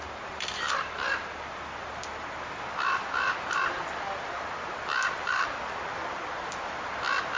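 Crows cawing faintly in short series of two to four caws, repeated several times, with a few faint clicks in between.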